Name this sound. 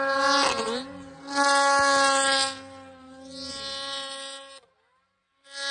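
snowmobile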